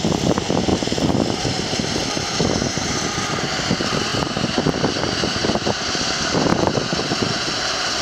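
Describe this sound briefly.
A tram running along the rails, heard from on board.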